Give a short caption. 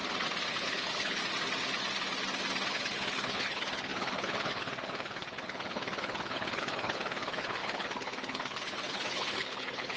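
Electric stand fan spinning a homemade solid disc fitted in place of its blades, running with a loud, fast rattle and whir.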